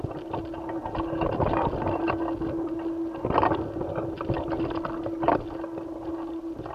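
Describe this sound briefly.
A steady hum holding one constant tone, with irregular clicks and knocks throughout.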